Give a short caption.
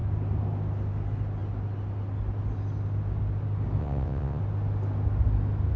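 Steady low drone of a passing bulk carrier's engine.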